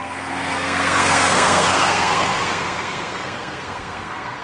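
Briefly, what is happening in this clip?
A car passes close by on an asphalt road.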